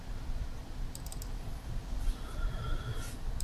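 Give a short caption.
A few faint, sharp clicks, some in quick pairs, scattered over a low, steady background hum.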